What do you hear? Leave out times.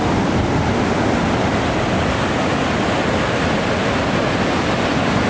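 Whitewater rapids of the Deschutes River at Dillon Falls, rushing loud and steady without letup.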